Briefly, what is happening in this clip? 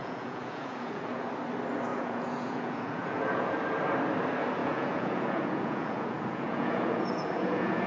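Airplane engines running, growing steadily louder as the aircraft comes closer.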